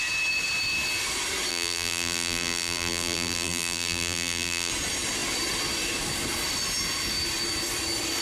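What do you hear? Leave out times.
Freight train cars rolling past with their steel wheels squealing.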